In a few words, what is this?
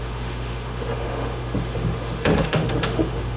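water splashing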